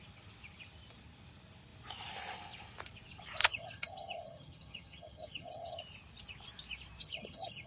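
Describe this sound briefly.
Birds calling.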